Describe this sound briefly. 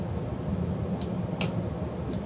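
About five faint, sharp clicks of a computer mouse, irregularly spaced, over a faint steady low room hum.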